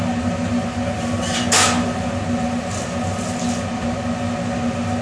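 Steady mechanical hum of commercial kitchen machinery, droning without change, with one brief sharp hiss a little under two seconds in.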